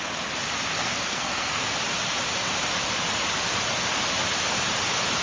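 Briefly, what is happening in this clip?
Waterfall and creek water rushing.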